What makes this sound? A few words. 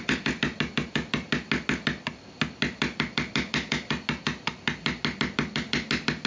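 leather stamping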